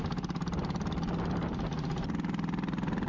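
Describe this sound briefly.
Engine of a hand-built wooden jet ski running steadily under way, over the rush of water and wind.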